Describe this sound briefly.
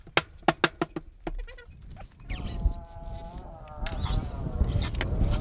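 Plywood panels being fitted into a subwoofer cabinet give a run of sharp, irregular knocks and clicks, some in quick clusters.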